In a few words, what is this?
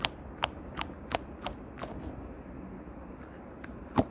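squishy ball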